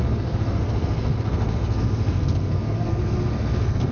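Engine of a small track ride car running steadily at low speed, heard from the seat.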